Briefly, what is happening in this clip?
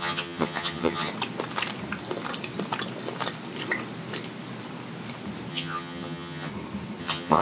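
Close-miked chewing and biting of sauce-coated shrimp, with many irregular wet mouth clicks and lip smacks.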